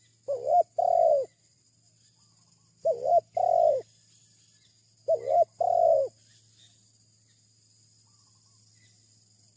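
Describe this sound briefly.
Spotted dove (terkukur) cooing.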